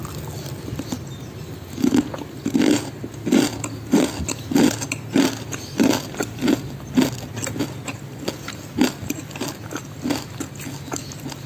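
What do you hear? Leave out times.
Someone chewing a crispy fried cassava snack with flour coating, mouth close to the microphone.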